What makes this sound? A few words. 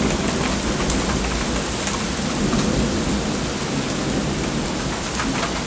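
thunderstorm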